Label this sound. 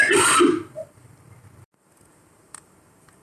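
voice-like sound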